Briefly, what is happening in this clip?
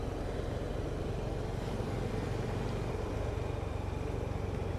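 Motorcycle engine running at riding speed under steady wind rush.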